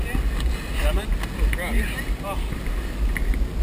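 Low, steady rumble of wind on a head-mounted GoPro Hero 2's microphone, with faint voices of players in the background.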